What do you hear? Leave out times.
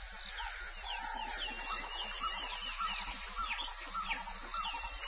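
An outdoor bush chorus: a steady high insect drone.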